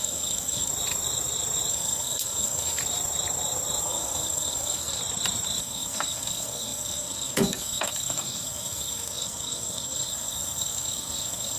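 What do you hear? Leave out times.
Sharp clicks from plastic wiring connectors being handled and snapped together on a car's power-window motor harness.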